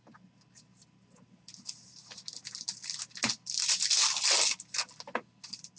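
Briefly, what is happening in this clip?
Foil trading-card pack wrappers being torn open and crinkled by hand.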